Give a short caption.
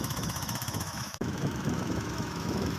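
Small motorcycle engine running while being ridden along a road, a steady mechanical noise.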